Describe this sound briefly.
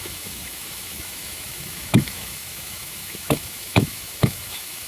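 Small hatchet chopping and notching a wooden stick: about fifteen sharp, separate chops at uneven intervals, several coming in quick pairs.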